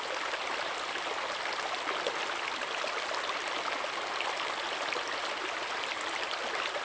種瓜坑溪, 埔里鎮成功里 - Stream sound
Brook, Stream sound
Zoom H2n MS+XY
Nantou County, Taiwan